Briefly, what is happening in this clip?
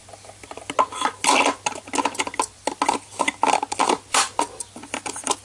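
Hard plastic parts of a food chopper being handled and fitted together. A screwdriver tightens the base screws.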